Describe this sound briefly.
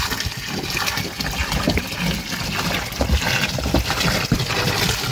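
Water trickling steadily, with a few sharp knocks.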